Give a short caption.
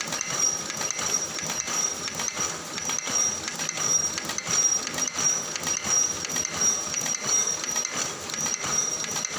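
Plastic bag making machine with a pneumatic hole punch running steadily: a continuous mechanical rattle with a steady high-pitched whine.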